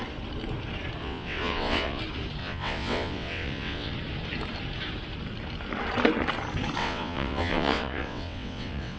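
Mountain bike riding down a rough, rutted dirt singletrack: steady tyre and wind rumble on the camera microphone, with several sharp knocks and rattles from the bike as it hits bumps.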